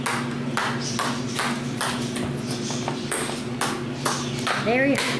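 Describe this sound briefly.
Brother electric sewing machine running.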